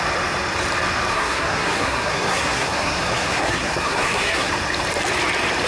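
Gentle river water swishing and lapping around a person wading through shallow water, over a steady low rush of outdoor air.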